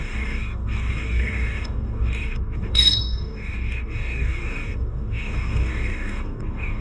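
Spinning reel being cranked in short spells, whirring as the handle turns, while a hooked wrasse pulls on the line. A brief high squeal cuts in about two and a half seconds in.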